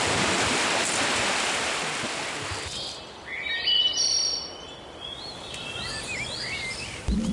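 Small waves washing on a sandy shore, a steady hiss that fades and drops away about two and a half seconds in. Then birds calling in short rising and falling chirps.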